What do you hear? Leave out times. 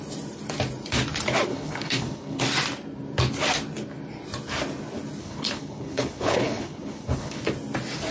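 Wooden rolling pin rolling out flatbread dough on a plastic cutting board: irregular soft knocks and brushing strokes as the pin goes back and forth and the board is turned on the table.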